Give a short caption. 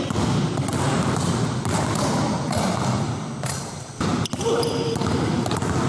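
A basketball dribbled repeatedly on a hardwood gym floor, echoing in the large hall, with indistinct voices at times.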